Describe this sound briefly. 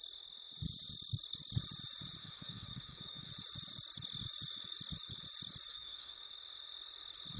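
Crickets chirping: a steady high-pitched trill of rapid, evenly repeated pulses.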